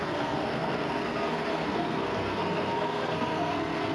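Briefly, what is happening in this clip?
Machinery of a tin-mining suction dredge boat running steadily: an even, loud mechanical noise with several steady whining tones on top.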